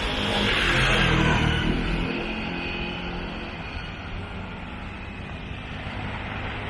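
Road traffic: a motor vehicle passes close by, its noise swelling to a peak about a second in and then fading, over a steady engine hum.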